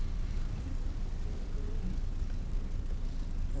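Steady low rumble of a large hall's background noise, with no distinct event.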